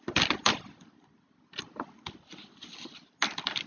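Irregular knocks and clicks: a loud cluster of rapid knocks just after the start, a few single clicks in the middle, and another rapid cluster near the end.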